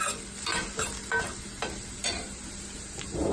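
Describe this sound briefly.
A stainless steel spoon scraping and clinking against a stainless steel pan while stirring minced garlic in oil, over a faint sizzle.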